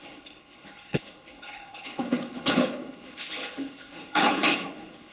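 Dishes being rinsed at a stainless-steel sink: water splashes over a plate into the sink, with louder bursts of splashing and clatter about two seconds in and, loudest, near four and a half seconds in.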